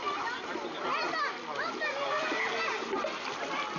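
Many children's voices calling and chattering over water splashing in a shallow wading pool.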